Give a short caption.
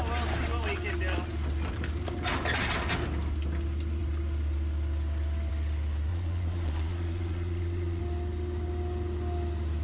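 An old Kobelco excavator heard from inside the cab: its diesel engine drones steadily under load while a hydraulic whine comes and goes as the boom and bucket move. The bucket clanks and scrapes in broken concrete rubble.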